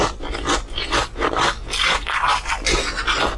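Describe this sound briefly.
Close-miked crunching and chewing of crumbly blue-dyed ice bitten off a frozen block: a continuous run of crackly crunches, with several louder bites among them.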